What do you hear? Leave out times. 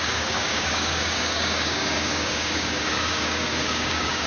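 Steady background noise of a large indoor hall: a constant low hum with an even hiss over it and no distinct events.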